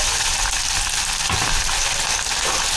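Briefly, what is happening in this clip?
Dried anchovies sizzling in hot oil in a pan, a steady crackle of many small pops, with a wooden spoon stirring them at times.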